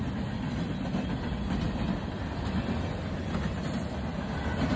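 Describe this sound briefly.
Freight cars of a passing mixed freight train (boxcars, covered hoppers, tank cars) rolling by close to the track: a steady low rumble of steel wheels on the rails, with the clatter of wheelsets over rail joints.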